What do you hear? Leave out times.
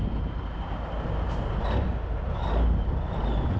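Cabover Peterbilt 362 semi's diesel engine idling steadily.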